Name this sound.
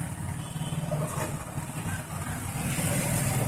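rumble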